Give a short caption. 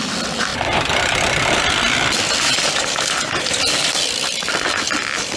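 Mountain bike riding a dirt jump trail.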